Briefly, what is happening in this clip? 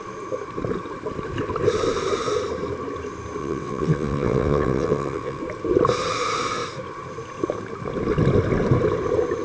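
Scuba regulator breathing underwater.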